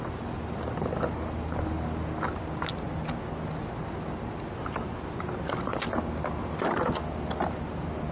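Scattered light clicks and knocks, the loudest about six and a half seconds in.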